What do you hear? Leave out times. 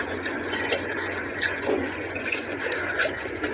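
Wet squelching of fingers mixing curry-soaked rice on a plate, with chewing and lip-smacking. Many small clicks and smacks.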